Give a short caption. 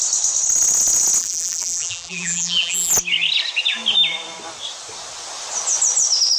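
A chorus of many forest birds chirping and whistling over one another.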